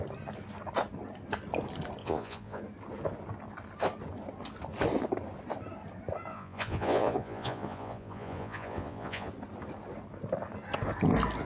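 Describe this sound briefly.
A person eating soaked rice (pakhala) fast with his hand from a steel bowl: irregular wet chewing, slurping and squishing of the rice in its water.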